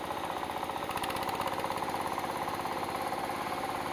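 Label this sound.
hand tractor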